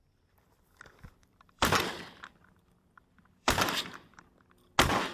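Shotgun fired three times, each shot a sharp loud crack with a short echoing tail: the first about two seconds in, the next two nearly two seconds and just over a second later. A few faint rustles come just before the first shot.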